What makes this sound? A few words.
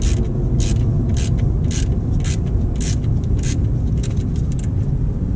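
ratchet wrench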